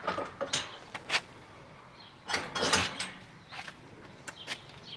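Steel hitch-mount cargo carrier's hitch bar being worked into the vehicle's receiver tube. A run of metal clanks and knocks, with a louder scrape of steel on steel about halfway through, as the heavy basket is shifted to line up the pin holes.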